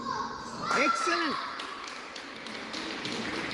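A young player's short call with rising and falling pitch about half a second in, over scattered taps from racket strikes on the shuttlecock and shoes on a wooden badminton court.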